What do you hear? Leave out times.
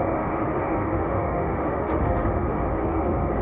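Steady low rumbling ambient noise.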